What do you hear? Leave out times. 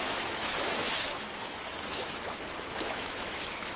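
Steady rush of a fast-flowing river.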